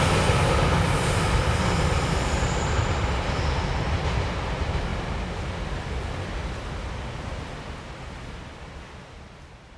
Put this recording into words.
Next to the tracks, Train traveling through, Zoom H4n+ Rode NT4